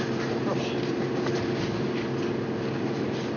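Steady hum of several low tones held together, with a few faint taps and rustles over it.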